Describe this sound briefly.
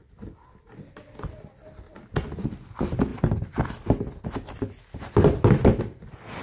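Handling noise from an Adidas Yeezy Boost 350 V2 sneaker being pressed, turned and knocked against its cardboard box: irregular thumps, rubs and rustles.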